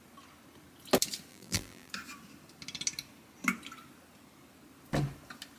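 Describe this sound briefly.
Plastic laundry-detergent and softener bottles being handled at a washing machine: caps clicking and twisting, and several sharp plastic knocks.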